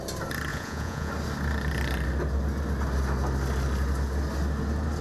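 Heavy construction machinery's diesel engine running, a steady low rumble that grows louder about one and a half seconds in.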